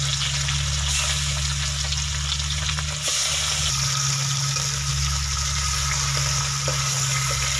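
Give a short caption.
Pomfret fish pieces sizzling steadily as they shallow-fry in hot oil in a wok.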